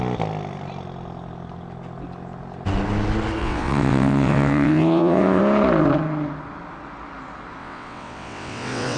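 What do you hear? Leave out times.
Tuned sports cars, among them Volkswagen Golf GTIs, accelerating away one after another: each engine note climbs with the revs and drops back at the gear changes.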